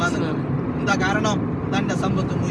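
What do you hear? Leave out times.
Steady low rumble of road and engine noise inside a moving car's cabin, with voices talking over it at intervals.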